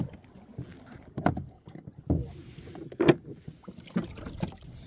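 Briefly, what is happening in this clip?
Kayak pushing through a floating mat of debris.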